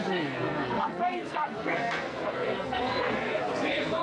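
Crowd chatter: many people talking at once, with overlapping indistinct voices and no single speaker standing out.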